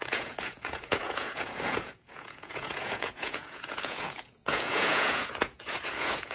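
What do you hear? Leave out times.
A pile of costume jewelry (beaded necklaces, metal chains and bracelets) clinking and rustling as hands rummage through it in a tray, in an irregular run of small rattles.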